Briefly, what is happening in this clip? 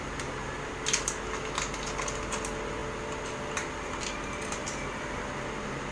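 Scattered light clicks and taps of small objects being handled, over a steady low room hum.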